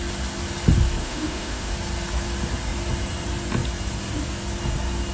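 Steady low hiss with a faint constant hum: kitchen room tone, with a faint soft tap about a second in as the pastry is handled.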